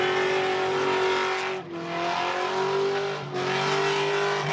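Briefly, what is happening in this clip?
Holden VT Commodore SS V8 doing a burnout: the engine is held at high revs while the rear tyres spin and squeal against the pad.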